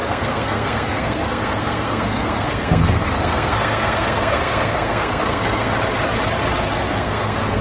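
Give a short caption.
Scania P360 tipper's five-cylinder diesel engine idling steadily, with three thumps.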